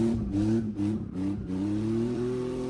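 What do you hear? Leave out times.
Car engine heard from inside the cabin, accelerating hard: the revs climb with a few quick dips.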